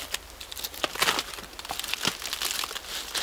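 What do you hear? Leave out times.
Dry pine bark being pried and torn off a dead standing trunk by hand: irregular cracking and crackling.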